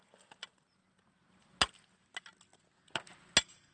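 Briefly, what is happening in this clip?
Coconuts being split open with a heavy knife.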